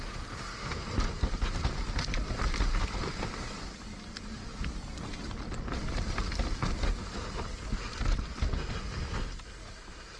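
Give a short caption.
Mountain bike riding fast down a dirt singletrack, heard from a GoPro on the bike: tyres rolling over the dirt, the bike rattling and knocking over bumps, and wind rushing over the microphone.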